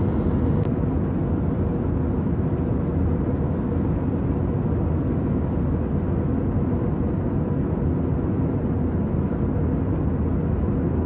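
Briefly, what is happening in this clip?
Steady cabin noise of a jet airliner in cruise: a low, even rushing drone of engines and airflow, with a faint steady hum in it.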